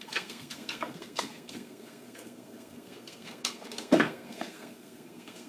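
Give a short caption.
A grey cat and a white puppy scuffling on a vinyl floor: light scratches and taps throughout.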